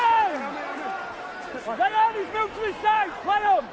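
A raised voice shouting outdoors: one long falling call at the start, then a quick run of four or five short, arching calls in the second half.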